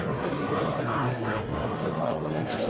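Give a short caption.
North American T-6 Texan trainers flying low over the airfield, their radial engines droning.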